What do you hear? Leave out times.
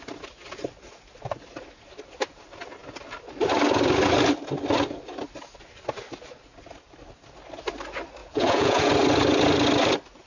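Brother electric sewing machine stitching through a leather glove in four short runs.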